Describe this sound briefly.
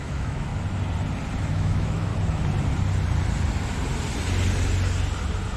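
City street traffic noise, a steady rumble of passing cars.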